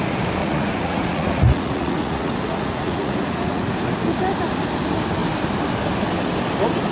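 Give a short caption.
Mountain stream rushing over rocks in small cascades, a steady even noise.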